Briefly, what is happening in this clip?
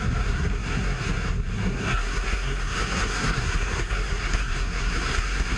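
Steady wind rush on the camera microphone from a motorcycle ridden at road speed, with the Kawasaki Versys 650's parallel-twin engine running underneath.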